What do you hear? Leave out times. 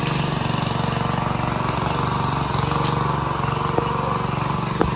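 An engine running steadily at one even speed, slowly growing fainter.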